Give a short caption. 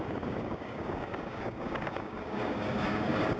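Jet noise from a Boeing 737-700's CFM56-7B turbofan engines as the airliner passes low overhead.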